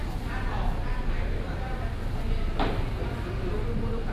福安市場, Taichung City - in the Market
walking in the Public retail market, Binaural recordings, Sony PCM D100+ Soundman OKM II
Taichung City, Taiwan